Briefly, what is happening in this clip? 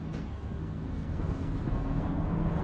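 A motor vehicle passing along the street.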